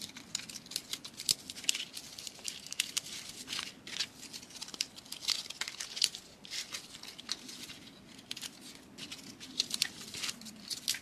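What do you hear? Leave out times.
Small cardboard jigsaw puzzle pieces handled, slid and pressed together on a tabletop: irregular light clicks, taps and scrapes.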